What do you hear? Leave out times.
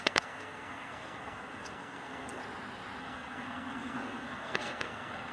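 Steady outdoor background noise.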